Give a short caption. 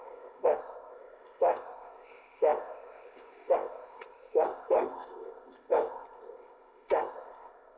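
A dog barking over and over.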